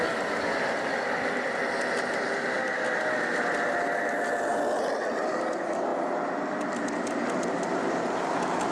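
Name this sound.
model train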